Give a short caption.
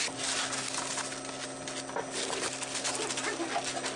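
Plastic-gloved hands handling sliced sandwich bread on a metal tray.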